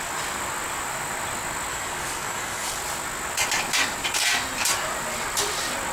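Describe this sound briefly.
Metal clinks and rattles of a turkey fryer's lifting hook and rack knocking against a metal tray, in two short clusters.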